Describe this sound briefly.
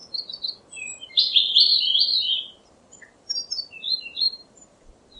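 European robin singing.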